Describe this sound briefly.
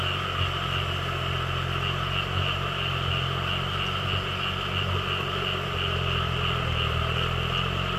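Compact tractor engine running steadily under load as it pulls a rear rotary tiller through a flooded rice paddy.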